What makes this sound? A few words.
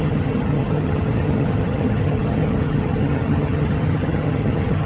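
boat engine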